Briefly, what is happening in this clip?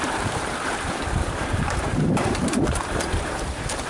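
Mountain bike rolling over a rough dirt forest trail: wind rush over the microphone and tyre noise, with scattered clicks and knocks from the bike.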